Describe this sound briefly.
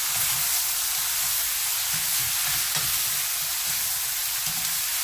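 Oyster mushrooms and julienned vegetables sizzling in a hot frying pan as they are stir-fried and tossed with a wooden spatula.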